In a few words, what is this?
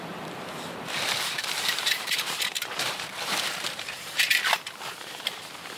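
plastic bag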